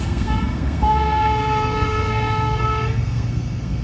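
A vehicle horn: a short toot, then one steady blast held for about two seconds.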